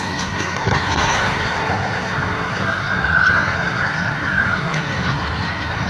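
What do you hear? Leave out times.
A siren wails over a steady hiss of rain.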